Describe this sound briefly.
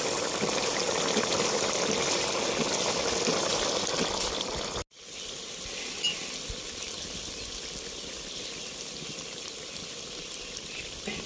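Chicken liver masala in an aluminium kadai: water splashing in the pan with some stirring.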